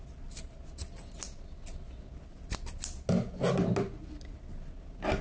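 Scissors snipping through a bundle of crochet thread loops: a series of short, crisp snips in quick clusters, with soft handling noise of thread and fingers between them.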